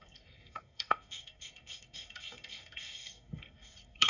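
Makeup setting spray misted onto the face: a quick string of short spritzes, one slightly longer than the rest about three seconds in.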